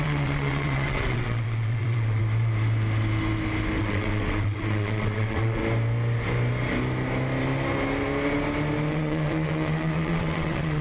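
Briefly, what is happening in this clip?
Porsche 924 race car's four-cylinder engine heard from inside the cockpit, accelerating hard and shifting up through the gears.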